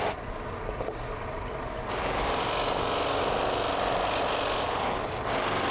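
Western red cedar weed pot pressed against a spinning buffing wheel on a lathe: a rushing rubbing hiss in a few long passes, with short breaks between, over a low motor hum. The wheel carries no wax, buffing off excess wax.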